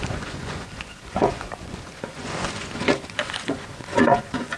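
Scattered light knocks, clicks and rustling of hands handling parts under a car, with a sharper knock about one and a half seconds in and a few more near the end.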